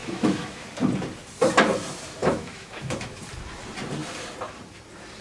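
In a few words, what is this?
footsteps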